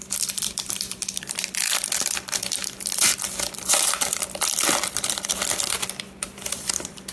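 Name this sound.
card wrapper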